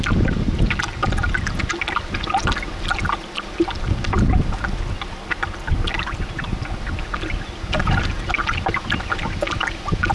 little mics placed amongst the boards of bridge